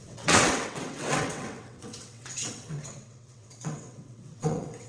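A loud knock with a scrape about half a second in, then a run of lighter knocks and clunks as a hand tool works at the top of the fiberglass tub surround. A steady low hum runs underneath.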